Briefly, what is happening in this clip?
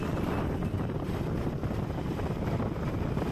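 Heavy wind rush on the microphone of a moving motorcycle, a steady low rumble with the bike's running and road noise mixed in.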